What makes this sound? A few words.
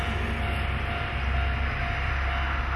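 train horn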